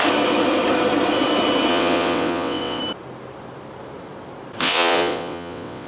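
A single air rifle shot about five seconds in: one sharp crack with a short ring-off. Before it there is steady background noise with a sharp click just after the start, and that noise drops away abruptly about three seconds in.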